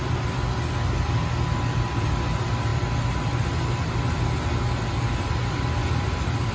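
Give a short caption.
Compressor of a commercial water-cooled air-conditioning unit running steadily just after restart: a loud, even, low hum with a few faint steady higher tones over it.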